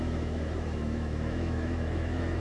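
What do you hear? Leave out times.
Can-Am Outlander 850 ATV's V-twin engine running steadily under way on a trail, its note shifting a little now and then.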